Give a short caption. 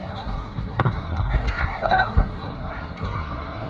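A volleyball rally on a gym floor.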